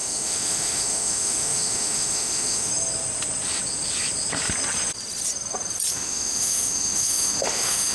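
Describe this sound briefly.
Insects chirping in a steady high drone, with scattered light taps and scrapes of hands working wet mud and setting pebbles.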